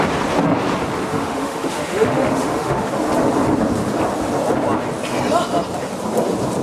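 Thunder: a sudden loud clap, then a long rumble that goes on without a break, with rain falling.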